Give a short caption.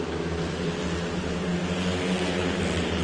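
Four 500cc single-cylinder speedway bikes racing round the track, their engines making one steady, continuous drone.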